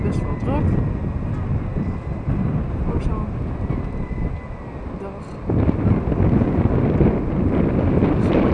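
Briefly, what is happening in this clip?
Strong wind buffeting the microphone in repeated gusts.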